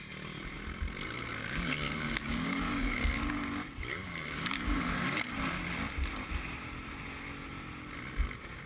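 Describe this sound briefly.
Motocross bike engine revving hard and easing off again and again.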